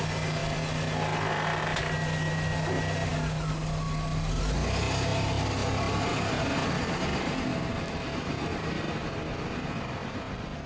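A car engine running with a low, steady hum. About four and a half seconds in, a car drives past with a rush of noise that slowly fades away.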